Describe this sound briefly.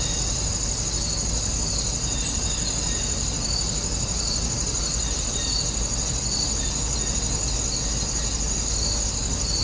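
Insects chirping in a steady chorus.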